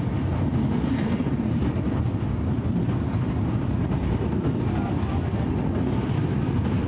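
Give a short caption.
Passenger train running at speed, heard from inside a coach by a barred window: a loud, steady rumble of the wheels on the rails with faint irregular clicks.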